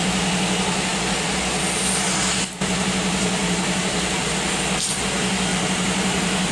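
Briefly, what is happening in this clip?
A machine running steadily: a constant hum over a hiss, with a few short clicks.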